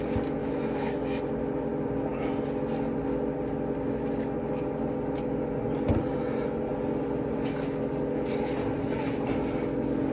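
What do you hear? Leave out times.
Steady hum made of several held tones, like a running kitchen appliance or fan, with a few faint clicks and knocks now and then.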